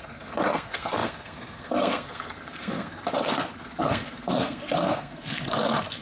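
Loose oil palm fruitlets and grit being scraped and scooped off a gravel road into a sack: irregular short scraping rustles, about one or two a second.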